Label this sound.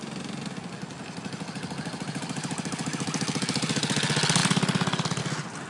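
vehicle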